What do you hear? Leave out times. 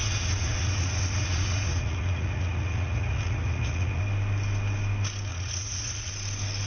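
Early-1950s Hercus metal lathe running with a steady hum while a strip of abrasive cloth is held against the spinning aluminium hub, giving a hiss that comes and goes.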